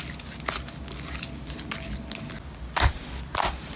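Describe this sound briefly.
Clear glue slime being kneaded and squeezed by hand to mix in gold pigment powder, giving irregular sharp clicks and pops.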